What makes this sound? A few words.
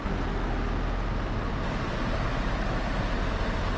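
truck engine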